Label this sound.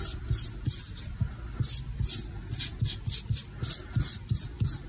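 paintbrush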